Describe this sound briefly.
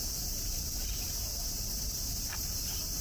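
Steady high-pitched chorus of insects over a low rumble, with a few faint ticks.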